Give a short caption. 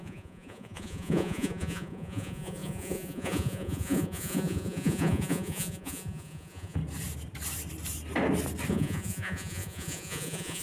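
A wet paintbrush scrubbing and dabbing on bamboo slats and wood, an irregular run of rough brushing strokes.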